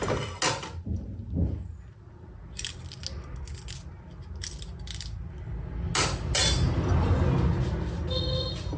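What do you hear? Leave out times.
Small wedge clam (telline) shells clinking and rattling against a metal ladle and a ceramic plate as they are spooned out of an aluminium pan, with the ladle scraping the pan. Quick runs of clicks and clinks come in several bouts with short pauses between.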